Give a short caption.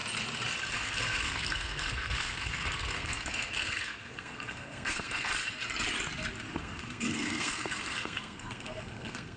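A wire shopping cart being pushed through a store: the metal basket rattles and jingles and the wheels roll over the floor.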